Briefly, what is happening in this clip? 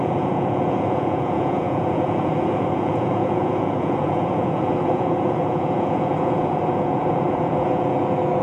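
City bus running on the road, heard from inside the cabin.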